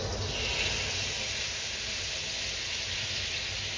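Wet pea-protein taco mixture sizzling in a very hot oiled wok as it is stirred, a steady hiss that brightens about half a second in; the wok is hot enough to send up smoke.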